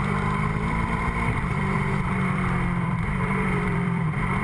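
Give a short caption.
MV Agusta F4 sport bike's inline-four engine heard onboard. Its note rises and falls slowly through the bends, with a few short, sharp rev blips, over steady wind rush.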